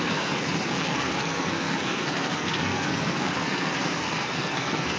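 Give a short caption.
Small fountain jets splashing into a shallow pool, a steady even rush of water.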